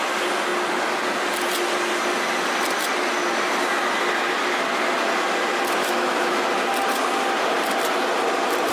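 Electric locomotive hauling a freight train on the approach, its running noise on the rails growing steadily louder, with a few faint ticks along the way.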